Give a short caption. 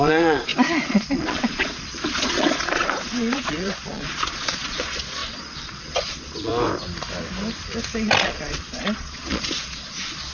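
Asian elephant breathing and blowing through its trunk as it takes food from a basket.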